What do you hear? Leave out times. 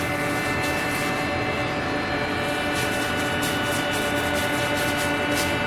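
Steady mechanical hum of kitchen equipment, made up of several held tones.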